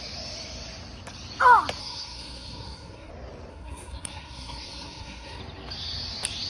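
Lightsaber blades clacking against each other several times in a mock duel, over a steady hiss. About a second in comes one short, loud cry that falls in pitch.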